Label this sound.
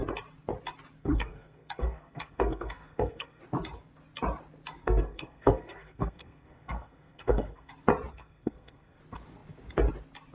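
metronome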